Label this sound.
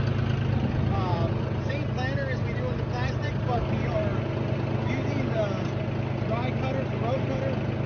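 tractor engine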